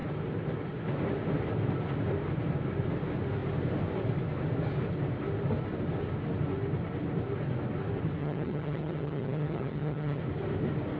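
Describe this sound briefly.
Steady running noise heard from inside an 1898 Sydney C-class single-truck tram under way: its steel wheels rolling on the rails, with the car and its two GE 67 traction motors running.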